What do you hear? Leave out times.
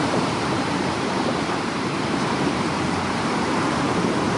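Sea surf breaking and washing up the shore in a steady rush of noise.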